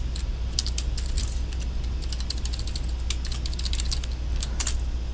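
Typing on a computer keyboard: quick, irregular keystrokes, faint.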